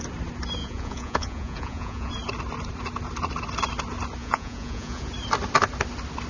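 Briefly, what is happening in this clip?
Small screwdriver turning screws into the plastic top cap of an e-bike battery, with irregular light clicks and taps of tool on plastic and metal as the lock housing is put back together.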